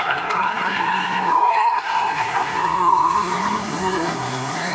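Dodge Challenger's engine revving, its note rising and falling, as the car slides through a turn with its rear tires spinning; a long wavering tire squeal runs through the middle.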